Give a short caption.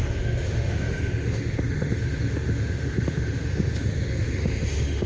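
Steady low rumble of wind on the microphone, with a few faint clicks.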